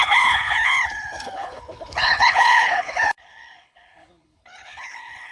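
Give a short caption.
Game fowl roosters crowing.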